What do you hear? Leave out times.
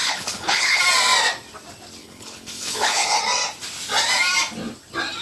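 Pigs squealing: a string of about five drawn-out, wavering squeals.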